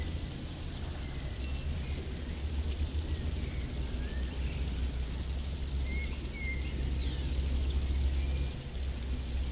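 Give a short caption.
Low, steady wind rumble on the microphone, with scattered short bird chirps.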